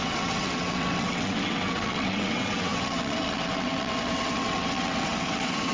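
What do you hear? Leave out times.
Hitachi hydraulic excavator's diesel engine running steadily under working load, with a high whine that rises and falls in pitch as the boom and bucket are moved.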